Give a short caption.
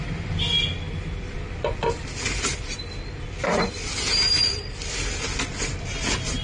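Handling noises of kitchenware being unpacked: a glass pot lid and a ceramic slow-cooker pot knocking and clinking against each other and the cardboard box, with plastic wrapping rustling. A series of short knocks.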